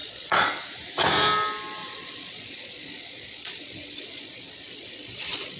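Whole cumin seeds sizzling faintly in hot oil in a metal kadai. Two metallic clanks of a utensil against the pan come about half a second and a second in, the second ringing on briefly, with a sharp tick near the middle.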